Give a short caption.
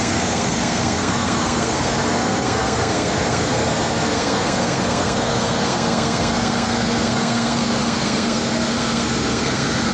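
Toyota Century's 5V-EU 4.0-litre V8 idling steadily and smoothly at its raised fast idle just after a cold start, heard at the open engine bay.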